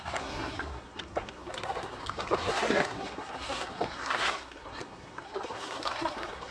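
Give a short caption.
Shallow river water splashing around the feet and legs of someone wading across it, rising and falling in uneven surges.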